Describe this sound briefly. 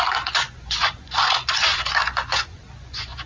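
Small safety scissors cutting a piece of paper.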